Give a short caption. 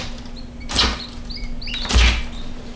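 Argus monitor lizard seizing and swallowing a quail chick in a bathtub: irregular clicks and knocks from its claws and jaws against the tub.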